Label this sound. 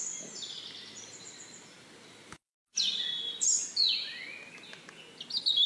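bird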